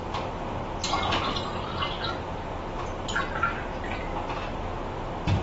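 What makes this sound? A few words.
bath water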